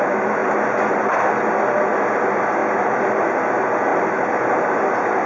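Bizhub colour office copier running a copy job: a steady whirr from its fans and rollers, with one short click about a second in.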